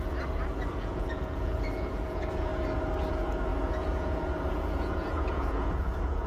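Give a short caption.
A deep rumbling drone from the arena sound system under crowd cheering and shouting.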